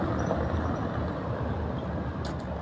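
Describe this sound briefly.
Low street rumble of passing traffic, slowly fading.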